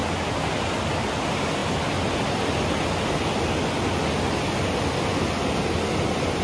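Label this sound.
river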